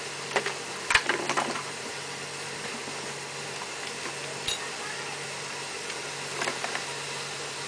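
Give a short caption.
A machine runs with a steady hum, overlaid by knocks and clatter from the repair work.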